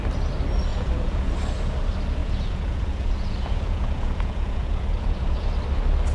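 Outdoor street background: a steady low rumble with an even hiss above it and a few faint clicks.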